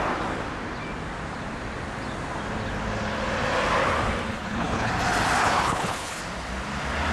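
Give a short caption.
City road traffic: several cars pass one after another, each swelling and fading, over a steady background hum of the street.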